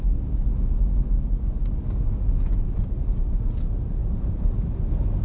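Car driving, heard from inside the cabin: a steady low rumble of engine and tyres on the road, with a few faint light ticks near the middle.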